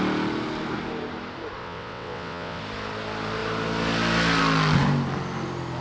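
Engine of an off-road rock-crawler buggy accelerating as it drives past, loudest about four to five seconds in, then dropping in pitch and fading as it moves away up the course.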